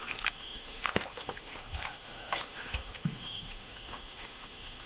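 Live fish flapping in a plastic basin and on wet mud: scattered light slaps and knocks, irregular, a few a second at most.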